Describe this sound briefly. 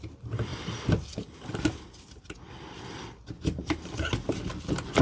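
Parts of a Dewalt DCF899 cordless impact wrench being handled and fitted together: irregular clicks, knocks and rattles as the motor and metal gear housing are set into the plastic housing shell.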